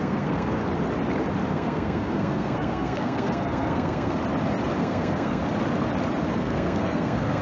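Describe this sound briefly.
Steady rushing of a fast-flowing mountain river running over rocks.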